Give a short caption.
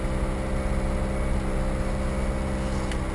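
Toyota 1ZZ-FE 1.8-litre four-cylinder engine running steadily at its fast cold warm-up idle, just under 2000 rpm, heard from inside the car. It holds its revs on its own with no throttle: the normal warm-up idle.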